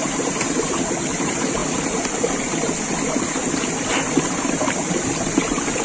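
Shallow rocky stream flowing steadily, a constant even rush of water.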